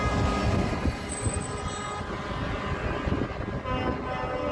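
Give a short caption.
Convoy of heavy trucks driving past, their diesel engines rumbling. Truck horns sound over it.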